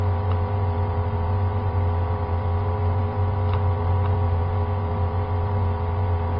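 Steady electrical mains hum in the recording, with a few faint clicks.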